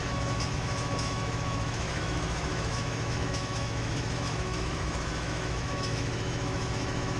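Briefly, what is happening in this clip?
Ursus tractor's diesel engine running steadily while pulling a field cultivator, heard from inside the cab, with a deep hum and light rattling.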